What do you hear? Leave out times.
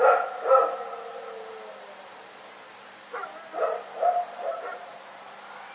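A dog barking in bouts.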